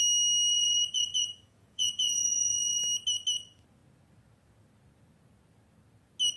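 Piezo buzzer on an Arduino circuit beeping at one high pitch in a pattern of short and long beeps for about four and a half seconds, then one more short beep near the end. It is the machine's signal that all the practice questions have been answered.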